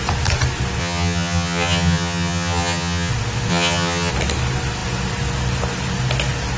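Computer mouse button clicks, some single and some in quick press-and-release pairs, spaced about a second apart, the loudest about half a second in; a steady low hum runs underneath.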